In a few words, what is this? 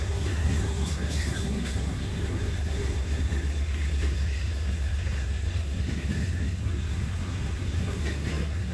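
freight train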